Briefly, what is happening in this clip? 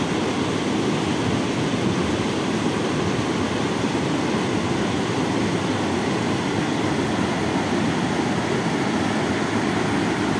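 Whitewater of a mountain river rushing over boulders: a loud, steady roar that holds unchanged throughout.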